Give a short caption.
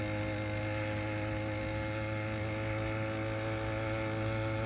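Motorized bicycle's kit engine running steadily under load as it climbs a hill on engine power alone, with no pedalling. The engine holds an even pitch throughout.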